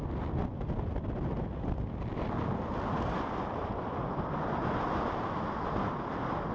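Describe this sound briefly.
Wind buffeting the camera's microphone.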